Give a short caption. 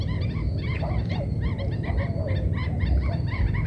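Birds calling over and over, a dense run of short chirps and calls, over a steady low rumble.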